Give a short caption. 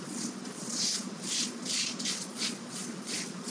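Rockwell 6S stainless steel safety razor with a Kai blade scraping through two days' stubble on lathered skin in short strokes.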